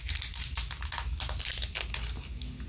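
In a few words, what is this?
booster pack wrapper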